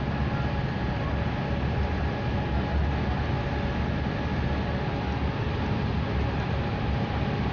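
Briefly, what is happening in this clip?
Detroit Diesel Series 60 diesel engine of a 1992 Neoplan AN340/3 coach running steadily at freeway cruising speed, heard from inside the passenger cabin as a low rumble under road and tyre noise. A faint steady whine runs under it.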